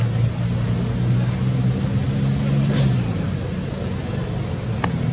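Steady low hum of a running engine that fades about three seconds in and picks up again near the end, with a few faint short clicks.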